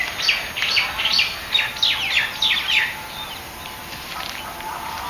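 A bird singing a quick run of about ten falling notes over about three seconds, then breaking off.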